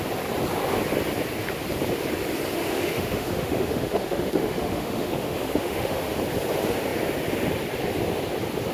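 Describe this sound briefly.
Rough surf breaking and washing up a sandy beach in a steady rush, with strong wind buffeting the microphone.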